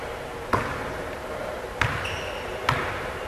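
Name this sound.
basketball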